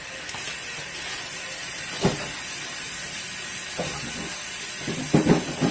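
Kitchen faucet running a steady stream of hot water into a plastic tub in the sink, a constant hiss. A single knock about two seconds in, and a few short knocks and handling sounds near the end.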